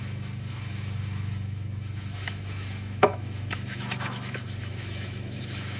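Hands rubbing antibacterial hand gel together: two sharp clicks about two and a half seconds in, then a quick run of short sticky rubbing and slapping sounds for a couple of seconds, over a steady low hum.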